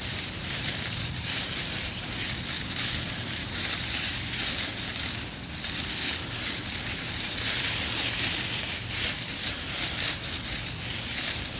Sound effects > Objects / House appliances
VEGEMisc-Samsung Galaxy Smartphone, CU Bush, Rustle Nicholas Judy TDC
A bush rustling.
bush, foley, Phone-recording, rustle